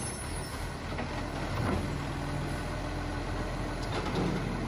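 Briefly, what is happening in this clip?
Side-loader garbage truck's diesel engine running while its automated arm lifts and empties a wheelie bin.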